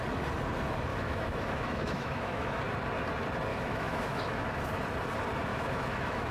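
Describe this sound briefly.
Steady, even roar of a gas wok burner, with meat boiling in the wok on it.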